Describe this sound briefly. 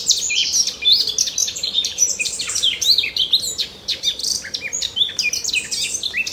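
Songbirds singing in a dense spring dawn chorus, many quick chirps and warbled phrases overlapping.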